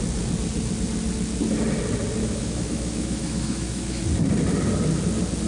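A low, steady rumble with a soft swell about four seconds in.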